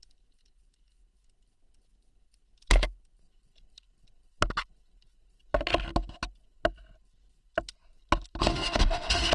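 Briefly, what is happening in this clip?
Climbing rope and metal climbing hardware handled at a harness.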